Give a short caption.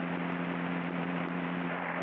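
Helicopter engine and rotor noise heard through the cockpit headset intercom.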